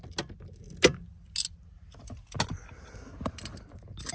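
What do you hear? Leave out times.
Keys jangling amid a scatter of sharp clicks and small knocks from handling inside a car.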